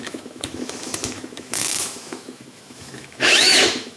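Cordless drill run in two short bursts, spinning a threaded steel rod to run a nut down it. The second burst rises and then falls in pitch as the motor speeds up and slows. A few light metal clicks come before.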